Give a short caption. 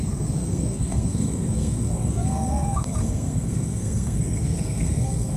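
Outdoor ambience: steady high-pitched insect trilling over a low rumble.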